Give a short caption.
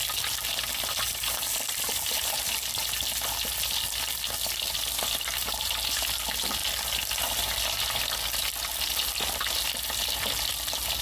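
Whole freshwater fish frying in shallow oil in a steel wok: a steady crackling sizzle, with light clicks and scrapes of metal tongs and a spatula as the fish are turned.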